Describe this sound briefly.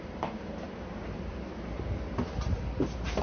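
Handling noise from a phone being moved about.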